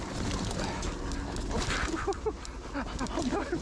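Mountain bike descending a rough, leaf-covered trail: a steady low rumble of wind and tyres, with rapid clicks and rattles from the bike over roots and bumps. A few short pitched squeaks come in the second half.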